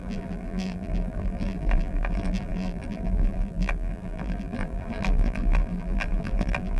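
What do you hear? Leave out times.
Mountain bike riding over a gravel trail: tyres crunching and rolling, with the bike's chain and frame rattling in many small clicks and knocks, and a steady low rumble of wind and vibration on the bike-mounted camera's microphone.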